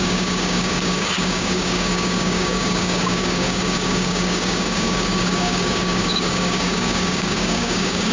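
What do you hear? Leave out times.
Steady low hum from a standing South Shore Line electric passenger train's auxiliary equipment.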